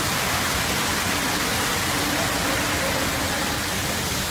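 Steady, loud hiss of noise covering the whole range from low to very high, cutting in suddenly at the start.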